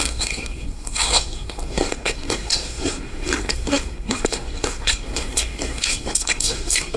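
Close-miked chewing of a fried Korean potato pancake: a steady run of small crisp crunches, with a couple of louder crunches about two and a half and six seconds in.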